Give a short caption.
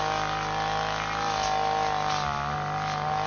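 Petrol brush cutter (grass trimmer) engine running at high revs while cutting grass, its note dipping slightly now and then.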